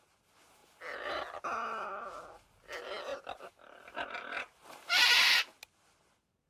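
Macaw calls from Google's 3D AR macaw model: a run of about five harsh squawks and chattering calls, the last and loudest about five seconds in.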